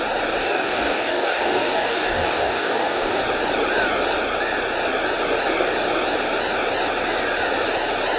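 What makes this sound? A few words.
river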